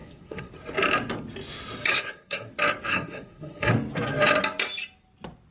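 A metal exhaust downpipe scraping, rubbing and knocking against the engine bay of a BMW M6 twin-turbo V8 as it is worked out by hand. The scraping comes in irregular bursts and is loudest about four seconds in.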